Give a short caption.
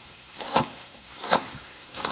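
Ribeye steak searing on a Blackstone flat-top griddle, a steady sizzle.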